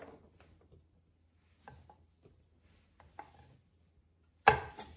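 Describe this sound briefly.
Kitchen knife cutting the tough ends off fresh zenmai (royal fern) stems on a wooden cutting board: irregular knife strikes against the board.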